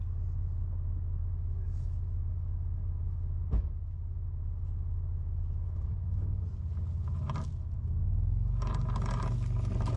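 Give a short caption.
A motor vehicle engine idling steadily.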